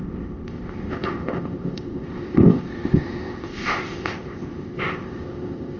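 Bread flour being scooped into a lightweight plastic bowl on a kitchen scale. A few scattered knocks and short rustles, the loudest a thump about two and a half seconds in.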